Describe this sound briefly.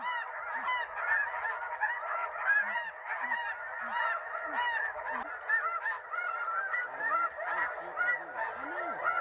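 A large flock of snow geese calling in flight: dozens of overlapping high, yelping honks in a dense, continuous chorus.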